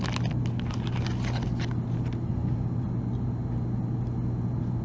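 Small clear plastic zip bag crinkling and clicking in the hands for about two seconds as a piece of jewelry is taken out, then only a steady low hum.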